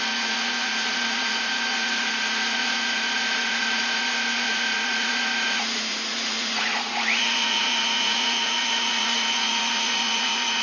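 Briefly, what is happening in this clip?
Home-made 3-axis CNC mill running a chamber-fluting program: its axis drive motors whine in several steady high tones that change pitch with each move.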